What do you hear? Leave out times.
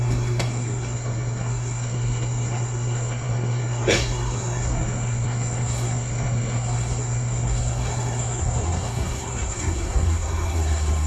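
Steady evening chorus of crickets trilling high and continuously, over a steady low hum.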